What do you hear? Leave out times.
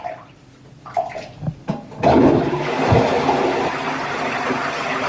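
Toilet flushing.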